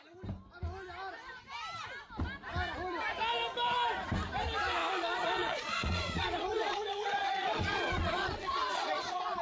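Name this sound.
tyre flipping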